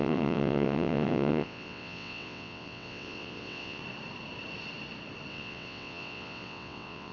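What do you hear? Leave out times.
Flight-line sounds around Gripen jets. First come a few sharp clicks and knocks of ground crew handling panels on the aircraft.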